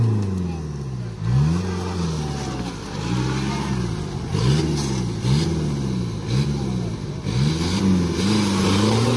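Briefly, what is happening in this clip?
Off-road 4x4's engine revved hard again and again, pitch rising and falling about a dozen times, as the vehicle struggles stuck in a deep mud hole with its mud tyres spinning and throwing mud.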